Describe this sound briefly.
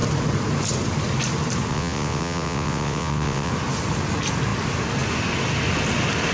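Steady low outdoor rumble, with a few faint short clicks.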